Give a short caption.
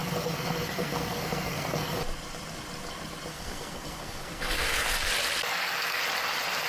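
Chicken drumsticks and garlic cloves simmering in a bubbling soy-ketchup sauce in a frying pan: a steady sizzling hiss that jumps in level a few times.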